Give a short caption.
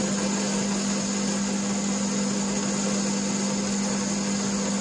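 Myford ML-7 lathe running steadily under power feed, its turning tool taking a clean, light cut on the metal workpiece: a constant hum over an even hiss.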